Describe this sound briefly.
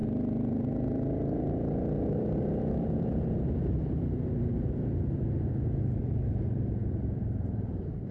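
Victory Hammer 8-Ball motorcycle's V-twin engine heard from the saddle while riding.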